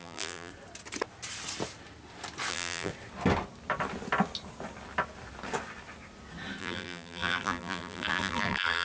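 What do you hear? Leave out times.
Steel trowel scooping wet mortar from a bucket and spreading it along the top of a concrete wall: irregular scrapes with sharp clicks and knocks of metal on bucket and block.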